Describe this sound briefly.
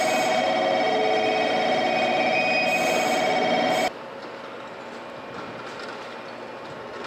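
A loud, steady ringing tone with overtones sounds on the station platform.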